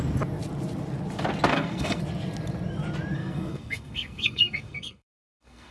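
Guinea fowl chirping, a quick run of high peeps lasting about a second just past the middle. A low steady hum comes before it.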